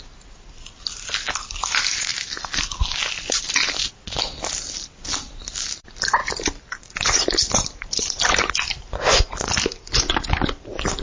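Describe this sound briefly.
Close-miked mouth sounds of someone eating: bites and crunchy chewing, with many sharp, crackly crunches and brief pauses between mouthfuls.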